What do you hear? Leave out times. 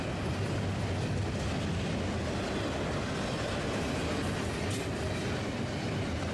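Union Pacific double-stack container train's freight cars rolling by on the rails: a steady, unbroken noise of wheels on track.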